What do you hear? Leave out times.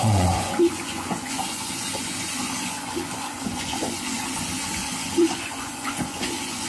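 Tap water running steadily into a bathroom sink while the face is rinsed, a constant rush with a few short blips on top.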